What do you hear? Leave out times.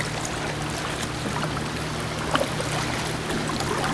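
Kayak paddle dipping and splashing in calm sea water, with trickles and drips at irregular intervals, over a steady low hum.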